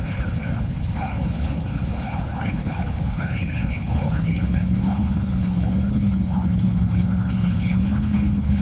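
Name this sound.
drag car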